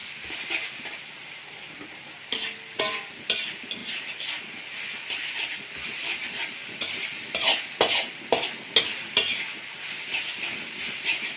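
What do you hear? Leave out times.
Instant noodles sizzling in oil in a wok as they are stir-fried until dry.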